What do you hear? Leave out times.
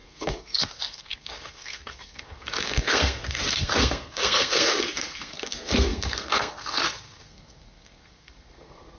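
Thick glossy slime mixed with clay being kneaded and squeezed by hand, crackling and popping in dense clicks. The crackling comes in three long bursts with quiet pauses between.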